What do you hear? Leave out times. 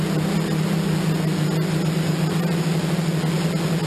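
Multirotor FPV drone's motors and propellers, heard from its onboard camera.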